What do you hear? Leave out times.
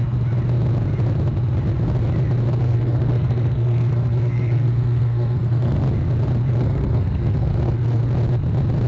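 Steady, loud low hum or rumble, even throughout, with a few faint short chirps above it.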